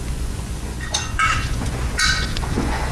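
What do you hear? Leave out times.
Steel hand tools clinking against the steel of a belt grinder as bolts are snugged and parts handled.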